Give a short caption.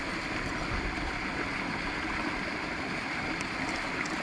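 Steady rush of flowing creek water, with a few faint ticks over it.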